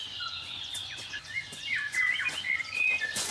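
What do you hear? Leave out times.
Forest birds calling, many short overlapping chirps and whistles.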